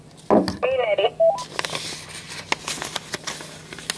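A handheld two-way radio is set down on a wooden table with a knock, then gives a brief wavering chirp and a short beep. After that come the soft rustles and ticks of paper being creased and folded.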